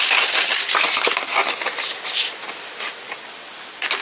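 Paper rustling and crinkling as a model kit's decal sheet is handled and set aside, loudest in the first second and dying away, with a short rustle again near the end.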